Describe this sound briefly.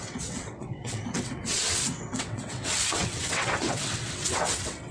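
Small household items being sorted by hand: plastic packaging rustling and crinkling, with irregular light taps and knocks as things are picked up and set down.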